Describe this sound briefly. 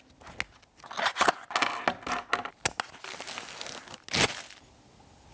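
Unboxing: a cardboard box and its packaging handled and opened.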